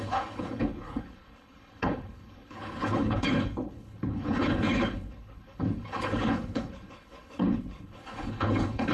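Heavy 00-gauge battery cable being pulled and dragged across a car's sound-deadened floor pan: repeated bursts of rubbing and scraping, with two sharp knocks.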